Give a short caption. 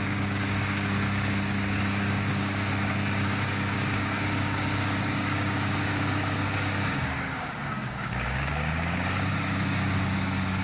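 Schlüter tractor's diesel engine running steadily at work in the field.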